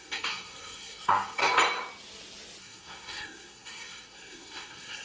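Kitchenware clattering during cooking: a handful of knocks and clinks of pots, pans and utensils, the loudest two close together about one and a half seconds in, with lighter clinks later.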